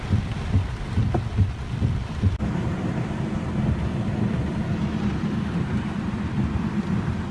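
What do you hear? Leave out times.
Steady low rumble of a car's engine and tyres on a wet road, heard from inside the cabin while driving.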